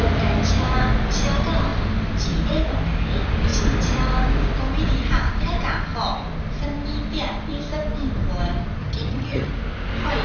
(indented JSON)
{
  "title": "Xiangshan Station, Hsinchu City - The old little station",
  "date": "2017-01-16 12:23:00",
  "description": "The old little station, In the station hall, Train traveling through",
  "latitude": "24.76",
  "longitude": "120.91",
  "altitude": "6",
  "timezone": "GMT+1"
}